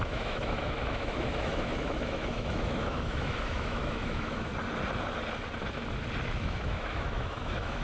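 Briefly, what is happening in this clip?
Mountain bike descending a loose volcanic gravel trail: steady noise of tyres rolling over the grit, mixed with wind rushing over the camera microphone.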